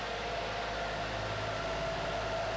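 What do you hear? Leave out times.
Boat's inboard engine running steadily, heard up close through the open engine hatch: a low hum with a steady higher tone over it.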